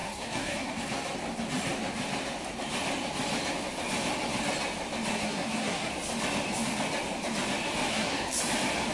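Passenger train coaches running past at speed: a steady noise of wheels on rails, with repeated clacks as the wheels cross rail joints.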